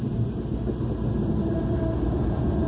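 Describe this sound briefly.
CN freight train rolling past a level crossing, heard from inside a car: a steady low rumble of the wagons on the rails.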